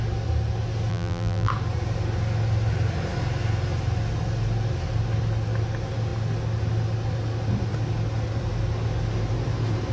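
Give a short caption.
Steady low hum in the background.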